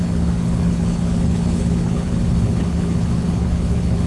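Steady low machine hum with a constant pitch, with two or three faint clicks about a third of half a second in.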